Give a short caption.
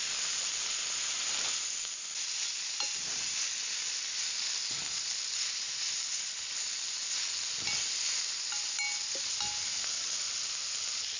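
Food sizzling as it fries: a steady hiss with small pops and clicks scattered through it.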